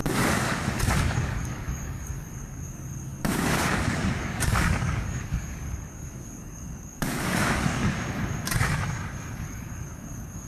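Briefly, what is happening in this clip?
Aerial fireworks shells bursting overhead.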